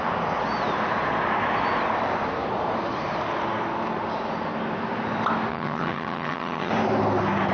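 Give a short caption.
Outdoor vehicle noise: engine hum that swells and fades as vehicles pass.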